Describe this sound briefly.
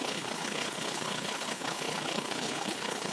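Steady road and engine noise inside a moving car's cabin, even in level throughout, with a faint steady high tone running through it.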